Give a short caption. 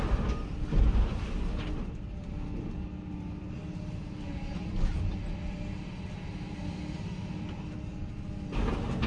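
Hyundai HX220AL excavator's diesel engine running under steady work.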